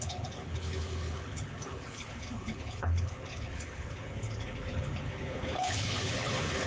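Sliced onions dropped into hot oil in a pressure cooker and starting to sizzle about five and a half seconds in, a sudden onset of steady hiss. Before that the oil is heating quietly, with faint ticks and one short knock from the pot.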